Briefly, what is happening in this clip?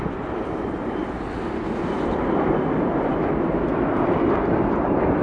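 Delta McDonnell Douglas MD-80-series jetliner passing low overhead on landing approach with gear down.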